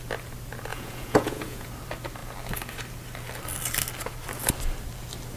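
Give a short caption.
Plastic blister packaging of an SD card being pried, torn and crinkled open by hand, with scattered sharp clicks and snaps.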